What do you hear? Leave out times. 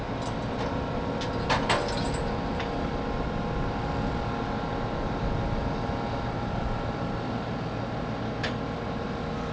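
Nexat combine harvester running steadily, an engine drone under several steady whining tones from its drives.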